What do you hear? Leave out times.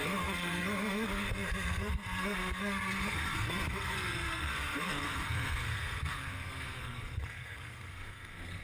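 KTM 150 SX two-stroke single-cylinder motocross engine, heard up close from an onboard camera, revving up and down again and again as the bike is ridden through the gears.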